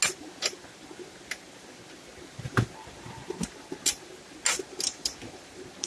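Scattered sharp clicks and light taps, irregularly spaced, from fitting the drive belt onto a newly installed alternator's pulley, with two louder clicks, one just after the start and one about four and a half seconds in.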